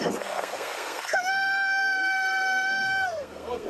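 Small waves washing over the sand, then about a second in a person lets out one long, high, held scream lasting about two seconds, its pitch dropping away at the end.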